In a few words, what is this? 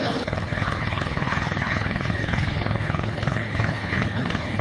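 engine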